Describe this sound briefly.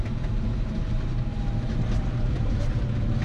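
John Deere farm tractor driving, heard from inside its cab: a steady engine drone with frequent short rattles and knocks.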